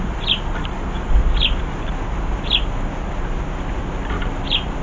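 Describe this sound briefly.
House sparrow chirping.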